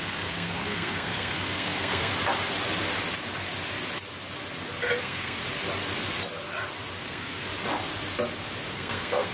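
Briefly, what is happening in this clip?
Onions and chopped tomatoes frying in oil in a pan, sizzling steadily, while a metal slotted spoon stirs them with scattered short scrapes and clicks against the pan.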